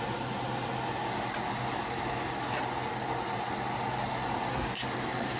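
A steady low hum with a fine simmering hiss from pots cooking on the stovetop, chocolate and butter bubbling in a saucepan. A few faint clicks, the clearest near the end.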